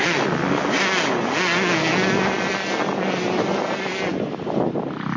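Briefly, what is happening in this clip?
Motocross dirt bike engine revving hard as the bike rides past close by, its pitch rising and falling with throttle and gear changes.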